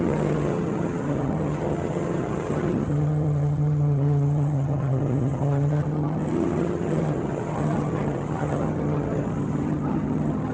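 Jet ski engine running at speed. Its pitch falls about three seconds in as the throttle eases, then climbs again about six seconds in, with a hiss of water spray throughout.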